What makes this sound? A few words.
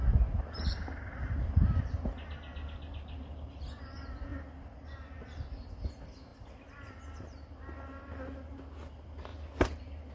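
crow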